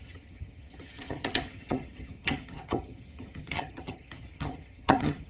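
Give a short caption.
Irregular clicks and light knocks from a hand screwdriver working at the side panel of an IKEA Maximera drawer.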